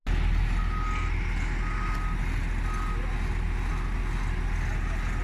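JCB wheel loader's diesel engine running steadily under load, with its reversing alarm beeping about once a second as it backs up towing the mired concrete mixer truck.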